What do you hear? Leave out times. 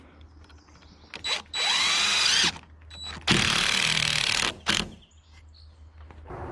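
Cordless impact driver driving a screw into rough-sawn lumber in two runs.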